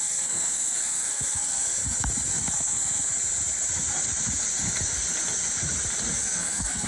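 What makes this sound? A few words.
falling water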